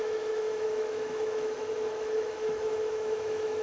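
Cooling fan of a Vacon CX series industrial variable frequency drive running steadily after power-up, an even whir with a constant hum tone through it.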